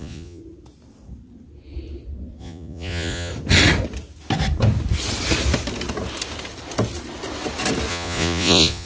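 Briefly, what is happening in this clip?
A pair of Baku fighting pigeons shifting about in a clay nest bowl.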